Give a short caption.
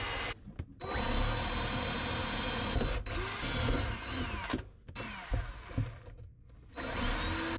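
Cordless drill with a 5/32-inch bit drilling through a granite composite sink (crushed stone bound in resin), in five short bursts with brief pauses, the motor whine rising as each burst starts. It is boring a ring of holes around a knockout to weaken it.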